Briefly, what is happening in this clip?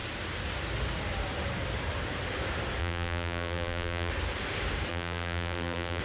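Simulated earthquake effects: a loud, steady deep rumble mixed with rushing noise like flood water, with no distinct impacts.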